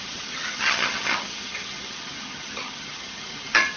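Shrimp frying in a skillet with a low, steady sizzle. A utensil stirs and scrapes through the pan about a second in, and there is a sharp clink of metal on the pan near the end.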